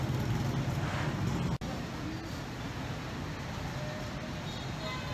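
Street ambience: steady traffic noise with faint voices in the background, broken briefly by an edit about two seconds in.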